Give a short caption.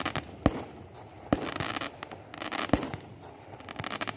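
Fireworks display: a dense, irregular run of sharp bangs from shell bursts with crackling between them, going on without a break.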